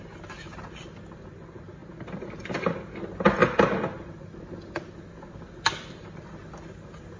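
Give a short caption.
Hot oil sizzling as drops of gram-flour batter fall into it and fry.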